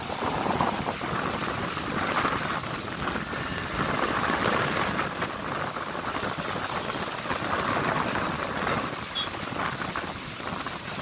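Steady roar of turbulent floodwater rushing downstream from a dam with all ten spillway gates open, with gusts of wind buffeting the microphone.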